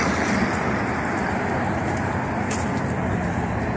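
Steady road traffic noise: cars driving on the road below the footbridge, a continuous hum with no single vehicle standing out.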